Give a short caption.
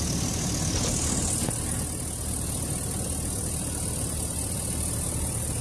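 Pickup truck engine idling steadily at normal idle, heard from over the open engine bay.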